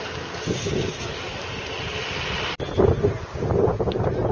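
Wind buffeting the camera microphone while riding a bicycle, with road rumble. The sound changes abruptly about two and a half seconds in: the hiss drops away and gives way to rougher, lower buffeting.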